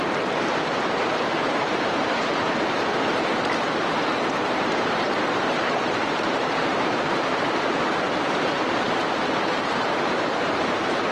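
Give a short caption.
Shallow river riffle rushing steadily over rocks.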